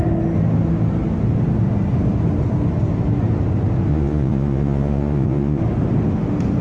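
Steady low rumble of road traffic, with faint engine tones coming and going. A single faint click near the end.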